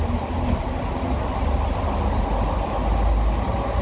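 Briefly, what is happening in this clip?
A heritage diesel train's engine running steadily with a deep rumble.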